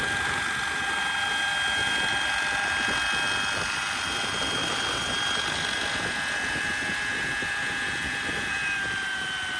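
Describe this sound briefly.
1:6 scale Vario Bo 105 radio-controlled model helicopter hovering close to the ground, its drive and rotors giving a steady high whine over a rushing rotor noise.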